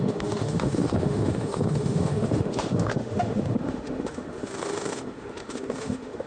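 Irregular knocks, taps and scuffs of a metal cup cutter and turf plug being handled on a putting-green hole. A shoe presses the turf down near the end.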